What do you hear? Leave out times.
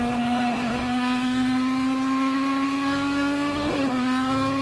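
Formula 1000 open-wheel race car's 1000 cc motorcycle engine at racing speed, heard from on board.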